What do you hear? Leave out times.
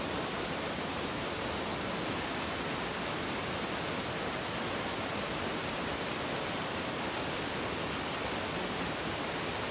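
Waterfall rushing: a steady, even hiss of falling water that holds at one level throughout.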